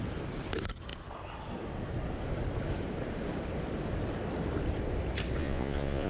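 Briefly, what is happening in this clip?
Ocean swell washing against a rock ledge, with wind buffeting the microphone. A few short sharp clicks stand out over it.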